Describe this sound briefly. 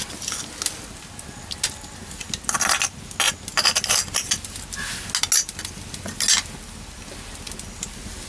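A wooden spoon stirring and knocking in an iron wok of greens in water.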